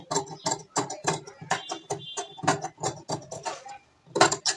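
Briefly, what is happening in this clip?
Scissors snipping through Banarasi blouse fabric.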